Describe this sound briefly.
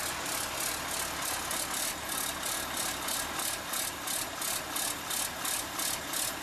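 Ford TW-25 tractor's turbocharged six-cylinder diesel running steadily with no exhaust fitted, so the engine sounds loud and raw; the turbo is worn and due for reconditioning.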